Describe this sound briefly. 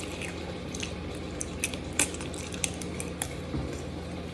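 Close-up eating sounds of chicken Alfredo pasta: chewing and a few short slurps, with a metal spoon clicking and scraping against the bowl several times, over a steady low hum.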